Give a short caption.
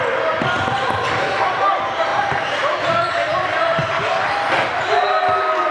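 Basketball bouncing on a hardwood gym floor amid many overlapping, unintelligible voices of players and spectators, echoing in a large hall.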